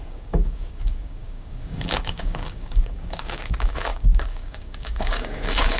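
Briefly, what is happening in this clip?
Hands handling trading cards and a pile of foil packs, with light scattered clicks.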